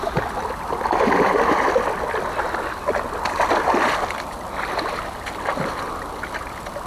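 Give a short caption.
A koi carp shot on a bowfishing line thrashing and splashing at the water's surface.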